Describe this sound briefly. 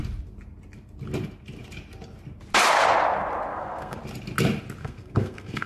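Small plastic clicks and clacks of toy train pieces being handled and coupled together. Two loud sudden noises stand out.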